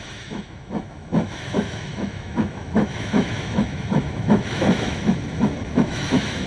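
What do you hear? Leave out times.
Steam locomotive exhaust chuffing in a steady rhythm as a train pulls away, over a steam hiss.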